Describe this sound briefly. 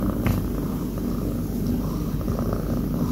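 Cat purring steadily and low, close by.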